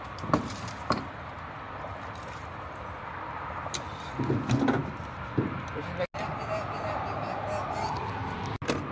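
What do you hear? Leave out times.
Branches and leaves rustling over a steady noisy background.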